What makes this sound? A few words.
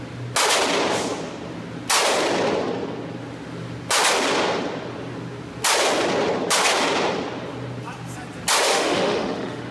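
pistol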